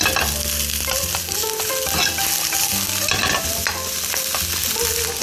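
Vegetables sizzling as they are stir-fried in a wok over a gas flame. A wooden spatula scrapes and knocks against the pan several times as it tosses them.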